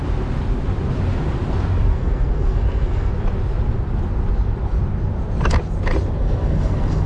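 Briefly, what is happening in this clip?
Wind rumbling steadily on the microphone of an action camera carried on a moving bicycle.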